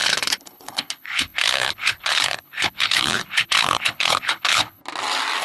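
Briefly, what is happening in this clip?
Small magnetic balls scraping and clicking as sheets of them are slid off a paper card onto a layer of balls, with a rustle of the paper.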